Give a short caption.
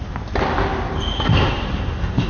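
Tennis ball bounced on an indoor hard court by a player before serving: a few short thuds.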